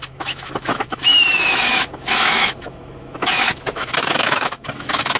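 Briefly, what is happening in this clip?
Sharp clanks and knocks of rusty sheet-steel tailgate panels being handled and struck.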